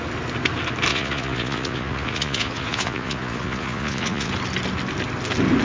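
Three dogs (rough collie, Shetland sheepdog and borzoi) eating from their bowls: scattered soft crunching and clicking of chewing and mouths in the food. Near the end a steadier low hum comes in.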